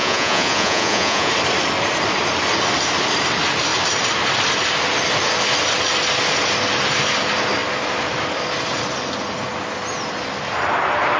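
Rail cars at the tail of a slow freight train rolling past and away, steel wheels running on the rails, with a faint steady ringing tone in the middle stretch. About ten and a half seconds in, the sound switches to a louder, even noise.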